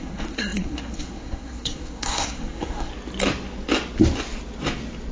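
Close-up eating sounds: wet chewing and crunching of cucumber and soup, with scattered small clicks. One short low thump about four seconds in is the loudest sound.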